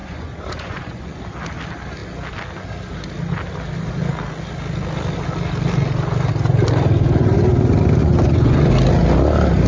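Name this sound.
ATV engine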